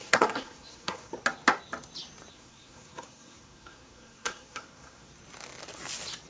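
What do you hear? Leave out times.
Hands working on a motorcycle's rear drive chain and small metal parts.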